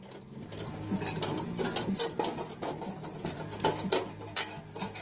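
Hand tin snips cutting thin aluminum eavestrough: an irregular series of sharp metallic snips with the crinkle of the sheet metal.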